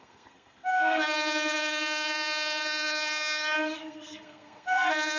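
Horn of an Indian Railways EMU local train sounding as the train approaches, in two long blasts. The first starts about half a second in and lasts about three seconds; after a short break, the second begins and carries on.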